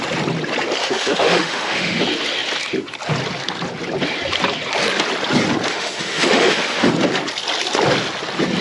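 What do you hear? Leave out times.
Water slapping and lapping against the hull of a small aluminium boat, in uneven surges, with a few sharp clicks or knocks.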